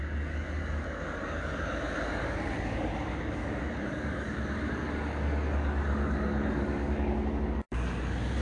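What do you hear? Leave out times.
A car engine running at a rally car park.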